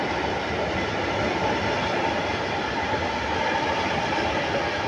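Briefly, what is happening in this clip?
Freight train wagons rolling past on the station tracks, a steady noise of steel wheels on rails.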